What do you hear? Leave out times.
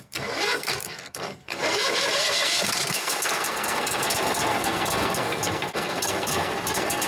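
Briggs & Stratton Vanguard 23 HP V-twin engine on a surface-drive boat motor, started by bridging the starter solenoid with a screwdriver.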